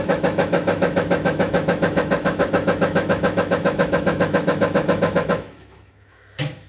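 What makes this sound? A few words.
washing machine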